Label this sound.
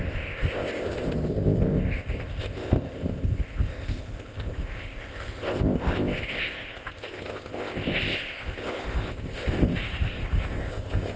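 wind noise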